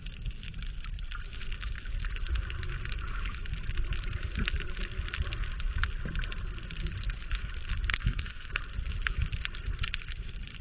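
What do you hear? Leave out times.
Underwater recording: a steady low rumble of moving water with scattered crackles and pops.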